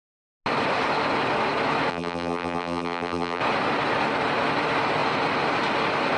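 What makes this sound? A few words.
engine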